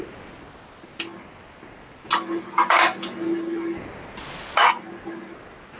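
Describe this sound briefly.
Plastic markers being handled in a cup and their caps pulled off and snapped back on: an irregular run of sharp plastic clicks and clacks, about a dozen.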